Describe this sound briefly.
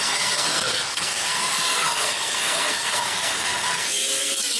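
Angle grinder with a toothed cutting disc cutting into turned jackfruit wood.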